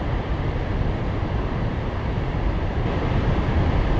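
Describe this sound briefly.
Large waterfall.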